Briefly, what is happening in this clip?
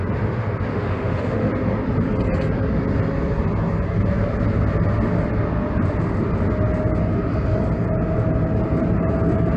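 Konstal 803N tram running along its track, heard from the driver's cab: steady running noise of the wheels on the rails and the motors.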